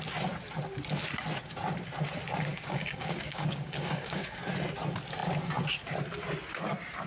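Cow being milked by hand: milk squirts from alternating teats hit the froth in a steel pot, repeating in a quick, steady rhythm.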